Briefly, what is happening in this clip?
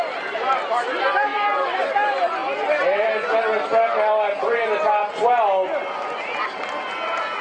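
A crowd of spectators shouting and calling out, many voices overlapping at once.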